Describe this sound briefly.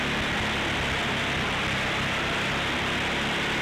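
Racing lawn mower's small engine running loud and steady close by while its rear tire spins on asphalt in a burnout.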